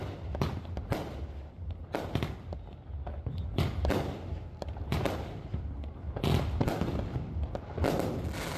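Aerial fireworks going off in quick succession: a dozen or more sharp bangs at uneven intervals, about one or two a second.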